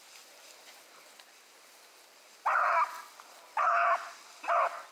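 Hunting hound baying on a rabbit's trail. After a quiet start, one long bay comes about two and a half seconds in, then two shorter ones about a second apart, and another begins at the very end.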